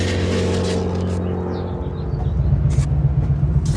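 A low, steady motor-like hum, which turns into a rougher, fluttering low rumble about halfway through.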